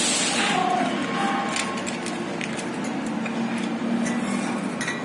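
A hissy rush of noise about a second long at the start, then scattered light clicks and taps with a few faint short chirps, from an Alexandrine parakeet moving about a wooden perch stand.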